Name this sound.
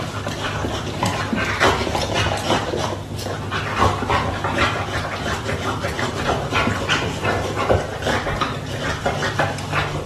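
dog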